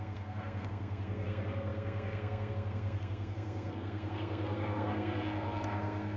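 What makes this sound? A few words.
engine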